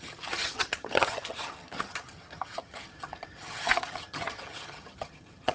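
Irregular rustling and crinkling of a large sheet of Oramask 813 stencil vinyl on transfer paper being handled and laid onto a wooden board, with a few sharp clicks and taps.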